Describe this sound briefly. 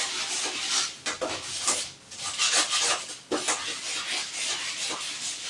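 A long-handled mop head scrubbing back and forth across glazed ceramic wall tiles in uneven rasping strokes.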